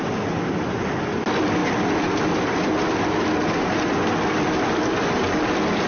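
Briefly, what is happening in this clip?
Log shredder running and breaking up logs and branches as they are fed into its toothed rotor.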